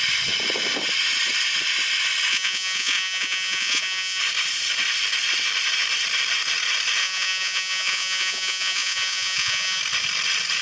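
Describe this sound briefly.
Steam jetting from an Optima Steamer's hand tool in a steady, loud hiss, with faint knocks from the tool being moved.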